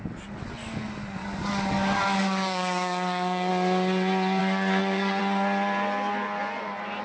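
Hill-climb race car's engine held at high revs as the car passes close by, its note steady in pitch, loudest midway and then fading as the car drives away up the road.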